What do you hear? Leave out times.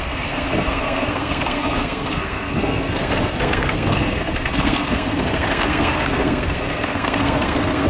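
Wind buffeting the microphone and a mountain bike's tyres rumbling over a stony dirt singletrack on a descent, with a steady hum underneath.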